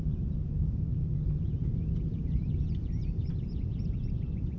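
A bird twittering in a quick run of short chirps, starting about halfway in, over a steady low hum.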